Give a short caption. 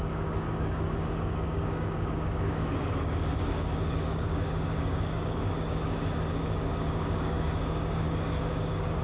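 Steady low hum of an idling engine, unchanging throughout.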